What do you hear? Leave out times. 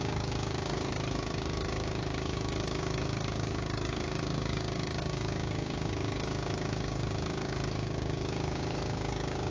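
Engine of a motorized bangka (Philippine outrigger boat) running steadily under way: a loud, even, knocking drone.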